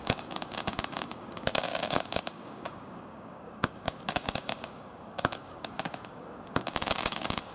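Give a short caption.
Lesli 'Loving War' daylight firework shooting off shot after shot.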